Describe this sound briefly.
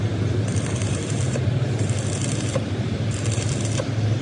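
Metalworking noise in a tank fabrication shop.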